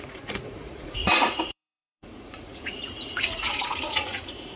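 A sharp knock about a second in, then water poured in a steady stream into a frying pan, splashing in the pan.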